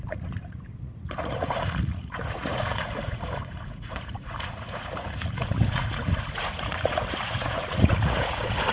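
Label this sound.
water splashing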